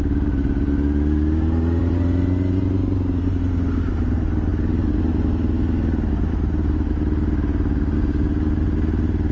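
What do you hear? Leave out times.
Yamaha YZF-R6 motorcycle's 600 cc inline-four engine running at a fairly steady note.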